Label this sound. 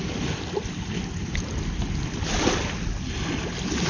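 wind and waves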